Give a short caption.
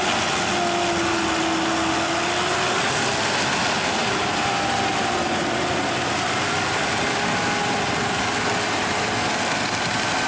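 Tractor diesel engine working steadily under load while pulling an FAE CH-45 strip-tillage implement through a sugarcane field; its pitch sags and recovers gently as the load changes.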